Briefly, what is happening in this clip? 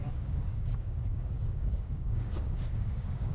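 Strong wind buffeting the microphone, a loud, steady low rumble.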